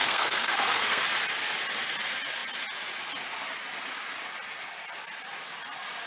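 Marx No. 994 clockwork wind-up toy locomotive running on tinplate O-27 track, pulling a few cars: a steady whirring rattle of the spring motor and wheels. It is loudest about half a second in and eases off a little after.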